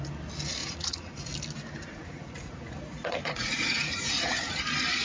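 Light clinks of a spoon against a metal pot as whole spices go into the rice water: one sharp click about a second in and a few more a little past three seconds. A steady low hum lies under it, with a soft hiss building near the end.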